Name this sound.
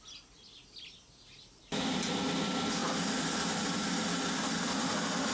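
paint sprayer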